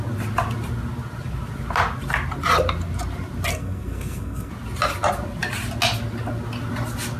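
Wire whisk clinking and tapping against a mixing bowl while a thick cream mixture is stirred: a dozen or so irregular clinks, the loudest about one and a half seconds in, over a steady low hum.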